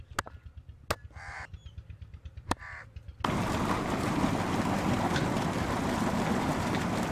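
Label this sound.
water flow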